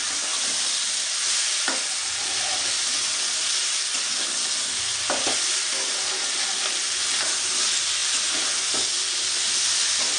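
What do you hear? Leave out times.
Mixed vegetables frying in oil in a non-stick kadai: a steady sizzle as they are sautéed (kosha) with salt and turmeric.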